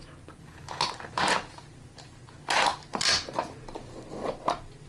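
Hands handling and opening a small cardboard trading-card box: several short scrapes and rustles of cardboard, the loudest about three seconds in.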